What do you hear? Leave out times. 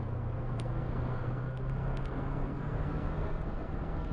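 Yamaha MT25's parallel-twin engine running under way as the motorcycle climbs a road, its note slowly rising.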